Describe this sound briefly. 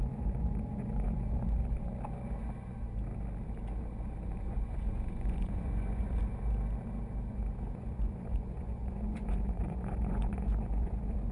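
Cabin noise inside a 2011 Subaru STI at about 40 mph with the windows closed and the A/C on: a steady low rumble of engine and tyres under the hum of the air conditioning.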